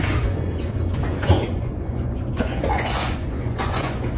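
Wet eating sounds: pani puri shells filled with spiced water being crunched, chewed and slurped, in a few short noisy bursts.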